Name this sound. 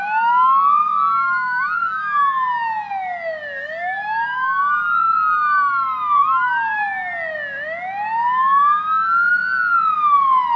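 fire engine siren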